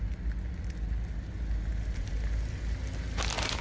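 A car rolling slowly across asphalt, a steady low rumble of engine and tyres, with a short crackling burst near the end.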